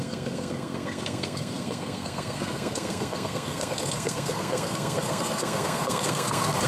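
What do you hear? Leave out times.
A miniature 10¼-inch gauge steam locomotive hauling passenger coaches approaches; its running and wheel noise grow steadily louder.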